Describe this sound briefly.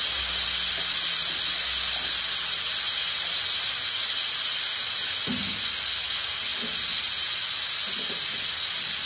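Steady hissing from cooking on the stove.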